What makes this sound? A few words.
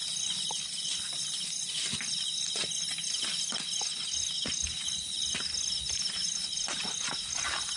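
insects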